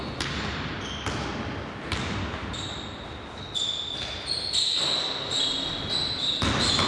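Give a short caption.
Basketball game play in a large echoing sports hall: the ball bouncing repeatedly on the court, sneakers squeaking on the floor, and players calling out.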